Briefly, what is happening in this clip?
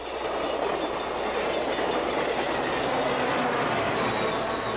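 Amtrak San Diegan trains at a grade crossing.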